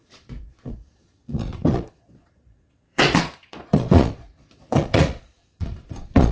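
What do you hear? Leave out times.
A wooden chair frame and its upholstered velvet seat being handled on a workbench: a series of thuds and fabric rustles.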